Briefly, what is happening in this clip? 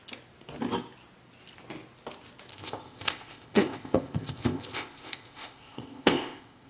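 A rolling pizza cutter cuts through a crisp pizza crust on its cardboard round, making a run of crackles, scrapes and sharp clicks.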